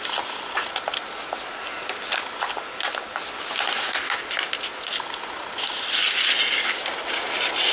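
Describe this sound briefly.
A 15 cm square of origami paper being folded and creased by hand: quiet, irregular crinkling and rustling, with many small sharp clicks as the folds are pressed.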